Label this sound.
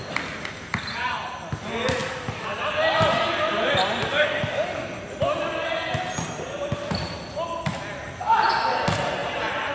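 basketball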